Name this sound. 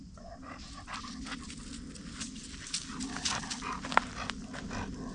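dog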